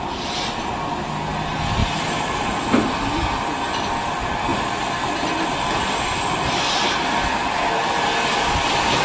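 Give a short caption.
Steam locomotive at the station, the Somerset & Dorset Joint Railway 7F 2-8-0 No. 53809: quieter railway noise with a couple of sharp knocks.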